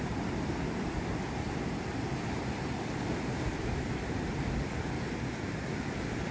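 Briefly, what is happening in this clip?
Ocean surf.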